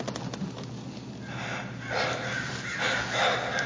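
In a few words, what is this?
crow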